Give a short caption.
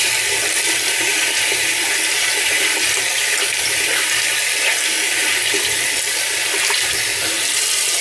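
Bathroom sink tap running steadily into the basin while the face is rinsed, with a few faint knocks.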